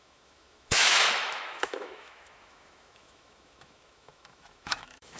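A single gunshot about half a second in, fired at a squirrel, with its report echoing away over about a second. Two sharp clicks follow, one about a second after the shot and one near the end, and rustling starts just before the end.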